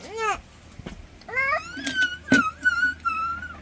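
Cat meowing: a short meow just after the start, then a longer drawn-out meow that rises and holds from about one and a half seconds in. A sharp click sounds partway through the long meow.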